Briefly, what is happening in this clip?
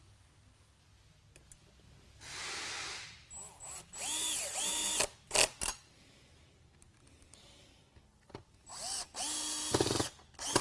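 Cordless drill with a square-drive bit driving screws through a steel bracket into a desktop. It runs in several short bursts, spinning up and down for each screw, with short clicks between the runs.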